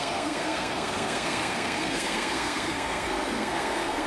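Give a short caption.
Diesel-hauled freight train of spoil hopper wagons passing through a station.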